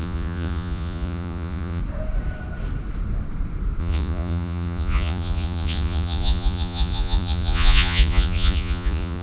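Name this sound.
birds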